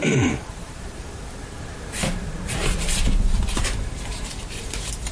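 Glossy Bowman Chrome baseball cards being flipped through and slid against one another by gloved hands, faint rustles and soft clicks, with a short louder noise right at the start.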